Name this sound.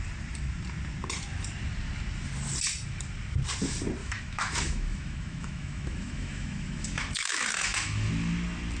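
packing tape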